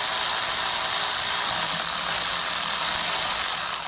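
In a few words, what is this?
ratchet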